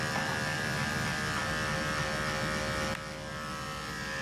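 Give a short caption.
Corded electric dog grooming clippers running with a steady buzz as the blade cuts through the dog's coat, with scattered small clicks and knocks and a few shifts in the pitch and loudness of the buzz.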